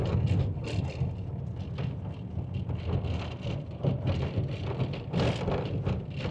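Car driving on an unpaved gravel road, heard from inside the cabin: a steady low rumble of engine and road noise with irregular crackles and knocks from the tyres on loose stones.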